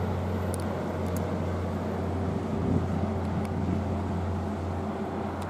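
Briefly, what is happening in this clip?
Rocky Mountaineer passenger train rolling past on the track: a steady low rumble with a few faint clicks.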